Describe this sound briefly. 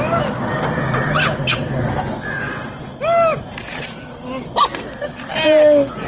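Outdoor ambience with a low murmur of distant voices, broken by several short, arching, high-pitched calls.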